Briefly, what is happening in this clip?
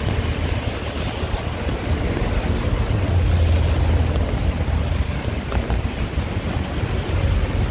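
Street traffic in the rain: vehicle engines running with a steady low rumble under an even wash of rain and wet-road noise, swelling a couple of times as vehicles pass.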